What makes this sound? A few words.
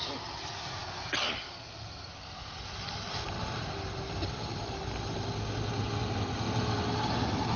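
car engine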